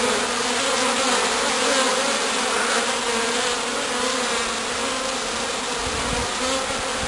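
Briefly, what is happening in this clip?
A honey bee swarm buzzing steadily at close range, a continuous low hum.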